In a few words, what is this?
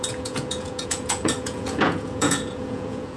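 egg beating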